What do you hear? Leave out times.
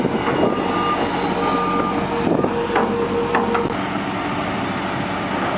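Heavy diesel earthmoving machinery running steadily under load.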